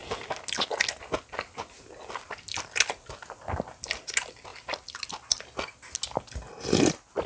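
Close-miked chewing of spicy bibimbap: crunchy mouth sounds made of many short, sharp clicks, with a louder, fuller sound about six and a half seconds in.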